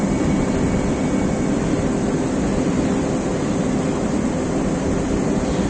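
Steady industrial machinery noise: a constant heavy drone with faint hum tones and a high hiss over it, unchanging throughout.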